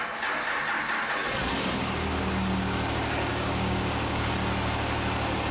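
Cummins diesel engine in a Dodge Ram cranking over for under two seconds, catching, and settling into a steady idle.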